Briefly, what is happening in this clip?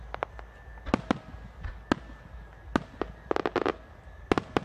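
Aerial firework shells bursting in a rapid, irregular series of sharp bangs.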